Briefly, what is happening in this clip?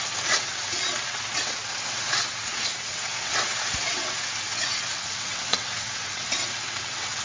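Okra and chopped onion sizzling in mustard oil in a pan as they are stir-fried.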